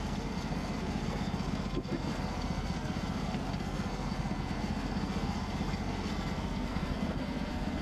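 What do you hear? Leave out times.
Norwood LumberPro HD36 portable band sawmill running steadily under load, its gas engine driving the band blade through a post oak log as the sawhead is pushed along by hand. The blade is dull and well past due for replacement.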